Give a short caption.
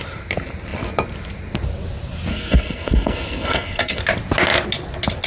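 Socket ratchet clicking in short back-and-forth strokes as it loosens a motorcycle's rear torque link bolt, a wrench holding the other side.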